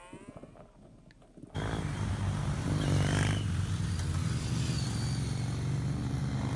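A group of motorcycles riding past, engines running loud and steady with some rising revs. The engine sound comes in abruptly about one and a half seconds in, after a fairly quiet start.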